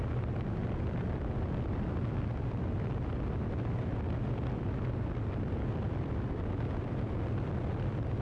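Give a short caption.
The engine of a 1970 Cessna Cardinal 177B, a four-cylinder Lycoming, running steadily at approach power, with wind noise over it.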